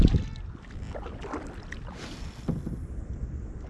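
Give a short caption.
Kayak paddling on a lake: paddle strokes and water splashing and knocking against the plastic hull.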